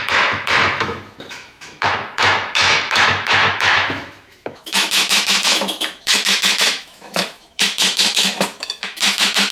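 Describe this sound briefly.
Hand saw cutting through wooden dowels between a wheel's wooden felloes and its steel clinch rim.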